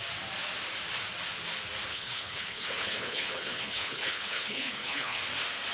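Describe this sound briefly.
Several ocean drums tilted back and forth.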